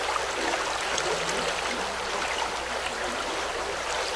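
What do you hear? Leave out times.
Steady hiss of running water, like a small stream or trickle over an outflow.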